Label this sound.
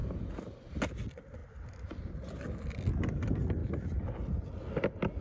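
skateboard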